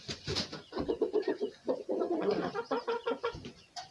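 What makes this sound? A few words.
chicken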